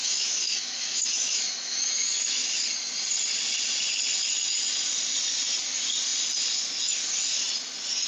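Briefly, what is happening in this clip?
Bottle-fed airbrush spraying paint: a soft, wavering hiss of compressed air that swells and eases as the trigger is worked.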